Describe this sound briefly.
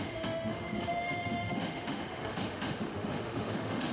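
Hankyu electric train passing close by over station pointwork: wheels clatter over the switches and rail joints.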